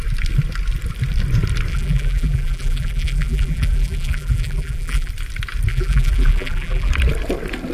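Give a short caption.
Underwater sound picked up by a submerged camera: a steady low rumble of moving water and surge.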